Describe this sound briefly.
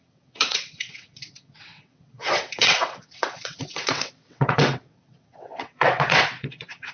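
Irregular knocks, taps and scrapes from unpacking a box of Upper Deck The Cup hockey cards: the cardboard outer box is handled and opened, and the metal tin inside is set down on a glass counter and its lid opened.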